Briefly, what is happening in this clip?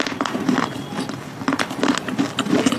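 Close-up crunching and chewing of dry clay pieces, a dense, irregular string of sharp crunches.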